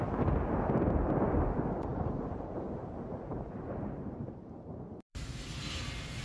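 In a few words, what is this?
welding arc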